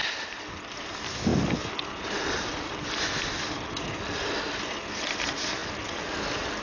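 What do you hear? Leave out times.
Wind buffeting the microphone of a camera carried on a moving bicycle, over the rolling noise of tyres on an asphalt path.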